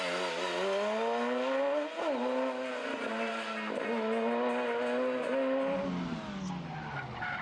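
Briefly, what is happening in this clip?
Suzuki slalom car with a ZX-12R motorcycle engine driven hard through a cone course. The engine revs high, its pitch climbing and dropping again and again as the car accelerates and slows between the cones, with tyres squealing as it slides.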